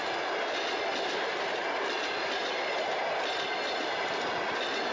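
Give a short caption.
Russian passenger coaches rolling past at speed: a steady rumble and rattle of steel wheels on the rails, with a faint steady whine in it.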